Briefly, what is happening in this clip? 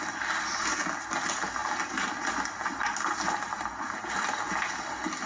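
Footsteps of several people walking through dry leaf litter and brush: an uneven rustling crunch with scattered sharp crackles.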